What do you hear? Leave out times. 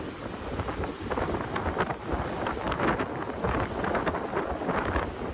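Strong wind gusting across the microphone, over the wash of rough surf breaking against a rock jetty.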